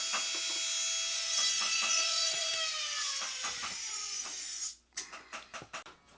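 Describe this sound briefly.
A jeweller's rotary engraving handpiece with a diamond flywheel cutter runs at a steady high whine, with light ticking as the wheel cuts diamond-cut facets into a pure gold bangle.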